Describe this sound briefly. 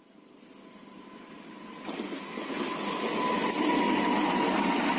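Diesel-electric locomotive approaching with a train.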